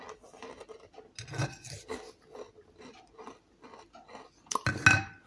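A crunchy chocolate-filled sandwich biscuit being chewed close up: a run of small crisp crunches, with a louder bite about four and a half seconds in.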